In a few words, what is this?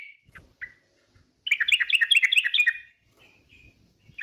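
bulbul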